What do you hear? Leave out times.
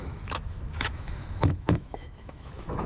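Hand bricklaying: hard clay bricks knocking and clinking against each other as they are lifted off the stack and set down, with a steel trowel scraping through mortar. Many sharp knocks come at irregular intervals.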